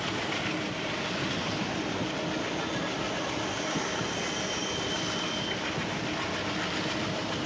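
Running noise of a passenger train's coach wheels on the rails, heard at the open coach door as the train moves: a steady, even din. A faint thin high-pitched tone comes in about three seconds in and lasts a couple of seconds.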